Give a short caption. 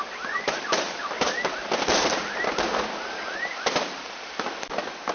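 Aerial fireworks bursting.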